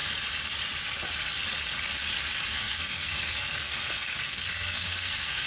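Chunks of wild boar meat searing in oil in a hot cast iron skillet, sizzling steadily.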